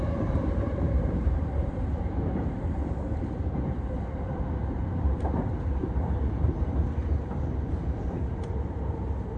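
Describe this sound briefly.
Yamanote Line electric commuter train running on the rails, rumbling, with a few sharp clicks from the track. Its motor whine falls slowly and steadily in pitch and the running noise fades, as the train slows for the next station.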